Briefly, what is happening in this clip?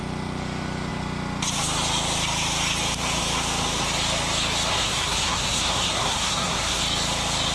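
Troy-Bilt pressure washer's Honda petrol engine running steadily.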